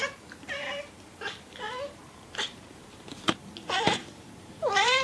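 Bengal cat chirping and meowing in a run of about seven short calls, with a longer meow near the start and another with a wavering pitch near the end. A sharp click about three seconds in.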